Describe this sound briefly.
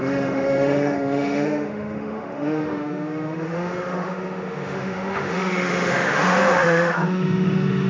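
Renault Clio hatchback's engine revving up and falling back again and again as it is driven hard through a tight cone slalom, with tyres squealing and skidding on the asphalt.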